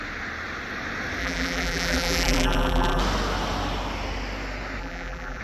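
A car passing on the road: tyre and engine noise with a low rumble that swells to a peak about two and a half seconds in, then fades away.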